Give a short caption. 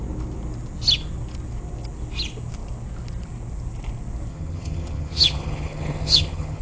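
Small songbirds chirping off camera.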